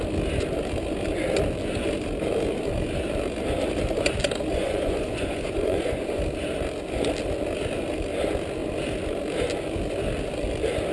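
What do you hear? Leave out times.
Mountain bike rolling along a dirt track: a steady rumble of the tyres on the ground and the bike rattling, with a few sharp clicks.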